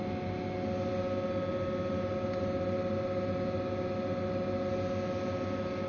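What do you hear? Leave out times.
Reishauer RZ 362A gear grinding machine running under power, giving a steady hum with several steady tones.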